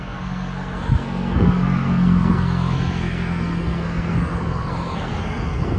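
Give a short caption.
A motor vehicle passing by.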